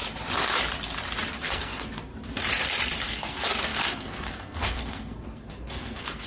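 Rustling and crinkling of artificial flower stems being handled and set down on the floor, in uneven bursts that die down over the last couple of seconds.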